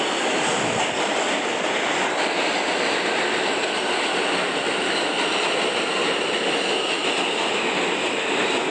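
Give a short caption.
A stainless-steel New York City subway train running into the station alongside the platform, a loud, steady rumble of wheels on rail.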